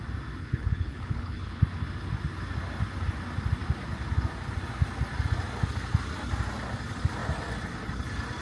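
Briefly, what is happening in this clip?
Busy city-street ambience: steady traffic, passers-by talking, and footsteps on the pavement.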